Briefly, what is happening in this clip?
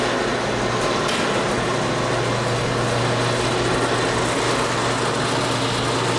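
Woodmaster 5075 drum sander running empty, its 7.5 hp single-phase motor spinning the 50-inch sanding drum while the conveyor feed turns.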